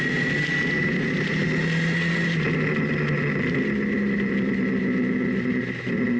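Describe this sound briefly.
Sport motorcycle engine running under way on a winding road, heard from on the bike, with wind rushing past and a steady high whine.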